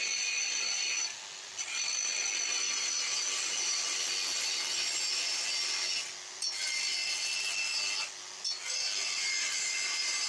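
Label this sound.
angle grinder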